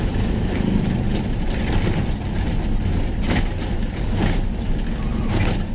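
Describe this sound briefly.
A truck's diesel engine running under way, heard from inside the cab, with road noise and small cab rattles and clicks.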